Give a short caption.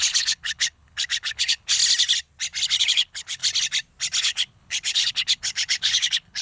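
Young crested mynas (Martinez birds) giving harsh, raspy begging calls for food, in quick bursts one after another with only brief gaps.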